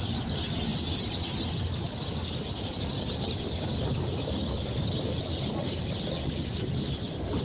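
A roosting flock of small songbirds, saffron finches among them, chirping and twittering together in a tree in a dense, continuous high-pitched chorus; many birds call at once with no pause, the typical evening gathering before settling to roost.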